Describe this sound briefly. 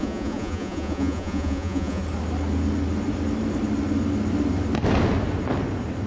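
Fireworks display: a low rumble builds.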